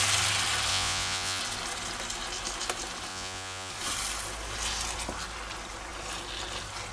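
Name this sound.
frying pan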